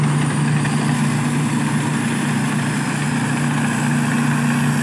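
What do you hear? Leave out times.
Rice combine harvester's diesel engine running steadily under load as it harvests, a constant deep hum with its threshing machinery turning.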